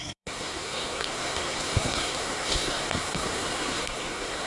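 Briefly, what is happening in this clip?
Steady rushing of a river, with a few sharp clicks a little after the midpoint.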